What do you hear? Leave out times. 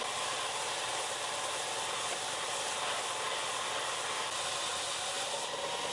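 Bench belt sander running while a purpleheart wood handle blank is held against the belt and ground down.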